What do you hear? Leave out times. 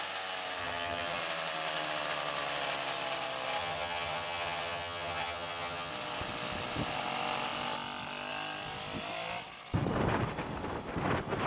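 Old Tomos moped's small two-stroke engine running.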